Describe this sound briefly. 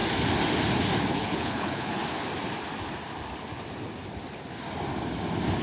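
Sea waves breaking and washing up the shore in slow surges.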